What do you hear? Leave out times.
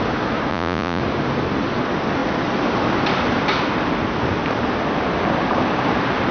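Wind rushing over the camera's microphone while riding a bicycle, a steady rushing noise mixed with road traffic.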